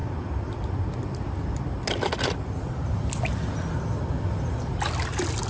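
Water splashing and dripping into a swimming pool from a wet toy car lifted out of it, with a few brief splashes over a steady low background.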